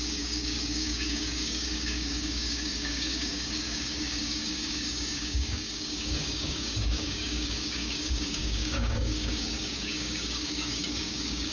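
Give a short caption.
Tap water running steadily into a sink.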